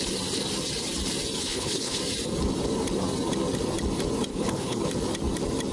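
Steady, dense grilling sizzle over a low rumble, with a run of small crackles through the middle.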